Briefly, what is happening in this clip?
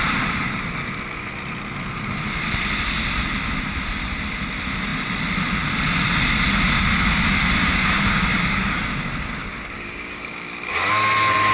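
Wind rushing over the microphone in flight.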